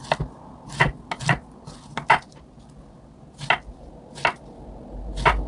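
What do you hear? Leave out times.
Kitchen knife slicing a Korean zucchini into thick rounds on an end-grain wooden cutting board: a series of separate knocks as the blade cuts through and meets the board.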